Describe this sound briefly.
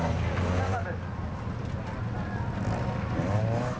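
Toyota Altezza SXE10's engine revving up and falling off again and again as the car is driven hard around a cone course.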